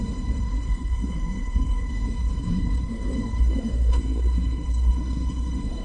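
Steady low electrical hum with background hiss and a faint high, even whine, with a few faint soft notes drifting through. A single soft click about four seconds in.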